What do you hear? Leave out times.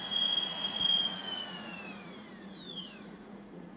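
Freshly rewired brushless outrunner motor spinning up with a rising whine, holding a steady high whine.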